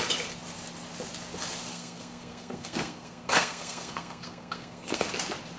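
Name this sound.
impact wrench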